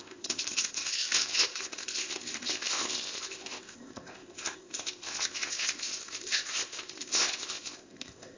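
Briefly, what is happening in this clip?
Silver foil trading-card pack wrappers crinkling and tearing as packs are ripped open by hand, in repeated bursts with short pauses between packs. A faint steady hum lies underneath.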